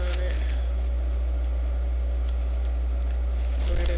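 A loud, steady low hum runs under a faint hiss, with a few faint clicks of hands handling something close to the microphone.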